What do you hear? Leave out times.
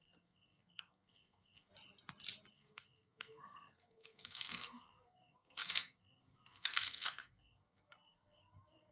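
Knife cutting through a bunch of fresh coriander stems held in the hand.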